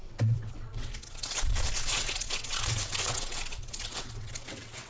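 Plastic trading-card pack wrapper crinkling as it is handled, with a dense burst of crackling in the middle and a few dull knocks.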